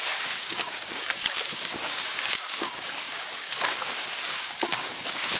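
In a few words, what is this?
paddles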